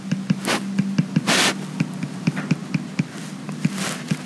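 Stylus tapping and stroking on a drawing tablet while short fur lines are drawn: quick irregular taps with a couple of longer scratchy strokes about a second in.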